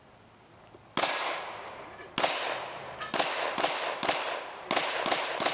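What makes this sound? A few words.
gunshot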